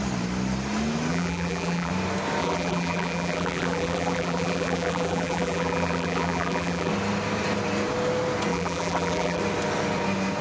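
Sherp all-terrain vehicle's engine running under way, dropping in speed just after the start and then settling into a steady, even drone.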